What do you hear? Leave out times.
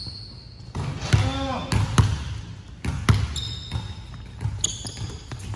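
A basketball dribbled hard on a hardwood gym floor, in quick runs of bounces, with short high sneaker squeaks on the court now and then.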